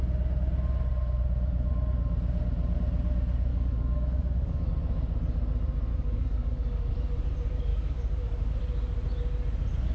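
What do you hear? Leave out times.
Touring motorcycle engine running at low speed in slow city traffic, heard from the rider's seat.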